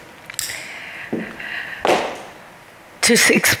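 A woman's pause in speaking, close on a headset microphone: a sharp mouth click, a breath about two seconds in, then her voice starting again near the end.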